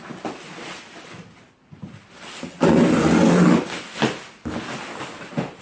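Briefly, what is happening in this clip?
Black plastic wrapping and packing tape being torn and pulled off a parcel: irregular rustling and ripping in short bursts.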